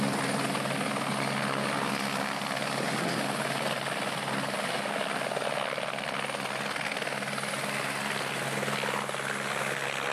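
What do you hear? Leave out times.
Eurocopter AS550 Fennec helicopter's turbine engine and main rotor running steadily at takeoff power as it lifts off and climbs away.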